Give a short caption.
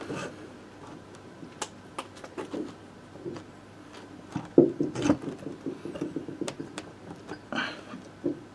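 Irregular small metal clicks, taps and scrapes as the finned cylinder of a Motobécane AV89 two-stroke engine is worked down over its studs and onto the piston with its new rings squeezed in.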